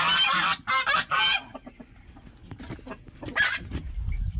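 Domestic geese honking loudly: a run of harsh calls in the first second and a half, then one more about three and a half seconds in.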